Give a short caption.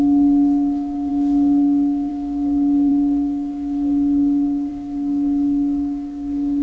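Quartz crystal singing bowl ringing with one long, steady, low tone.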